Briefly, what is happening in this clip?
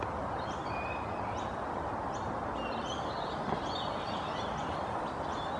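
Bush ambience: many small birds chirping and twittering on and off over a steady background rush.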